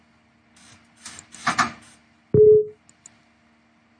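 Light computer-mouse clicks, then a rustling noise about a second in. At about two and a half seconds comes a loud thump with a brief ringing tone that fades quickly, followed by a quick pair of mouse clicks.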